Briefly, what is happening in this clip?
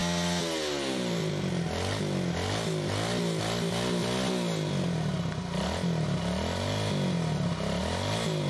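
Kawasaki mini dirt bike engine revving repeatedly, its pitch climbing and dropping with each blip of the throttle.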